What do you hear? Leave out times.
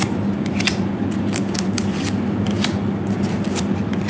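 Tarot cards being handled.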